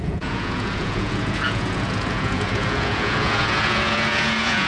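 Car engines running, a steady low rumble under a wash of hiss, growing louder about four seconds in.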